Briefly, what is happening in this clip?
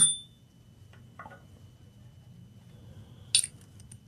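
Small metal hand tools being picked up and set down on a repair bench.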